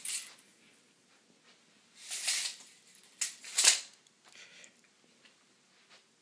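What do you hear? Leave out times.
Intermittent rustling and scuffing of handling: hands, a blanket and a plastic tape measure being moved about. There are several short brushes.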